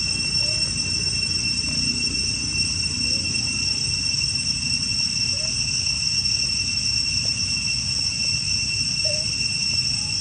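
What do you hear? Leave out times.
Steady, high-pitched drone of forest insects over a low rumble, unchanging throughout.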